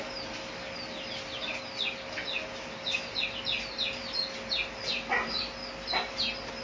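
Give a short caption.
Chickens and small birds calling: rapid high chirps go on throughout, with a few lower clucking calls.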